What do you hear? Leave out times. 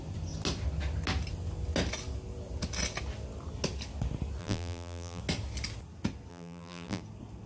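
A small hand hoe chopping into dry, clumpy soil.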